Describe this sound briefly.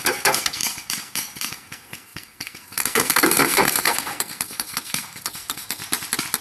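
Paintball markers firing in rapid, irregular volleys of sharp pops, several guns going at once.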